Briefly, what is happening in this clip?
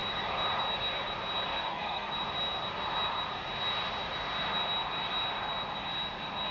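Airbus A350-941 airliner's Rolls-Royce Trent XWB turbofan engines running.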